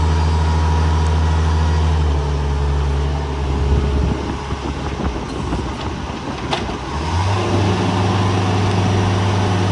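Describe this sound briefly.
Engine of a 2005 Princeton PB50 truck-mounted forklift running as the machine moves about.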